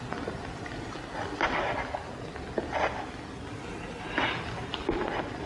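A few irregular footsteps and light knocks, spaced about a second or more apart, the sharpest knock near the end.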